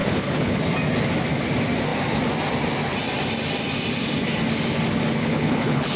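Plastic woven-bag and film washing line running at full operation: a loud, steady industrial machinery noise from its motors and washing equipment, with a steady low hum that grows stronger about five seconds in.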